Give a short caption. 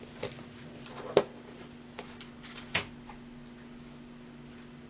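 Clear plastic craft box of embroidery thread being handled and opened.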